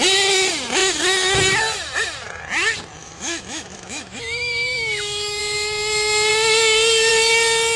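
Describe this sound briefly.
Nitro RC monster truck's small two-stroke glow engine revving up and down in quick blips.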